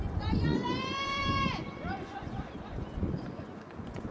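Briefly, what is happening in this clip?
Spectators shouting at a soccer game.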